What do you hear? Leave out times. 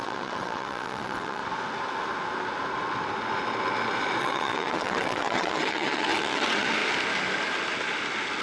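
Steady mechanical hum of a Transporta Chrudim (Von Roll licence) chairlift's haul rope running over the line sheaves, carrying a few held tones, heard from the moving chair.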